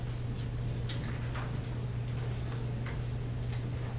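A low steady hum with a few faint, irregular clicks scattered through it.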